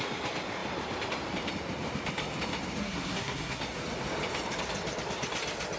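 Passenger coaches of a train running through at speed close by: a steady rumble of wheels on rail, with a dense, rapid clatter of clicks.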